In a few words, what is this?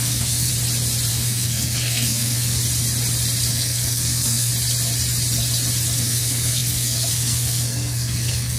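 water tap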